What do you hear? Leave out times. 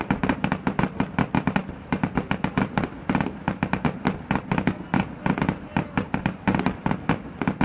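Fireworks display.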